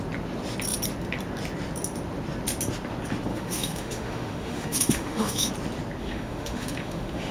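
Two Cairn terriers play-wrestling on a rug: scuffling and rustling with scattered light clicks and jingles, a few sharper bursts about a second, two and a half and four and a half seconds in.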